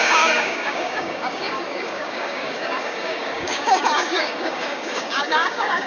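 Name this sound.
scoreboard buzzer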